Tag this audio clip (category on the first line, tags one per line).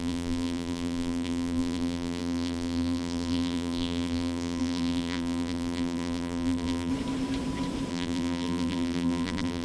Soundscapes > Nature
artistic-intervention
data-to-sound
Dendrophone
modified-soundscape
phenological-recording
raspberry-pi
sound-installation
weather-data